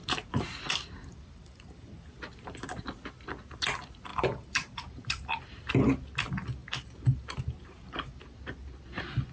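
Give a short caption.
Close-miked chewing of pan-fried hotteok with vanilla ice cream: quiet mouth sounds, with short, irregular clicks throughout.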